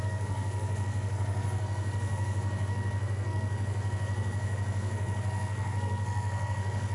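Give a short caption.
Diesel-electric locomotive engine running steadily at idle.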